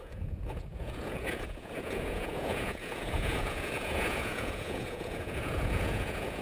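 Skis sliding and turning down a steep snow slope, a steady noise of snow scraping under the bases mixed with wind on the microphone, slowly growing louder.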